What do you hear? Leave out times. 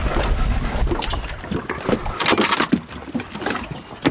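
Scattered knocks and bumps over water noise as an inflatable dinghy comes alongside a sailboat's stern and people climb onto the teak swim platform.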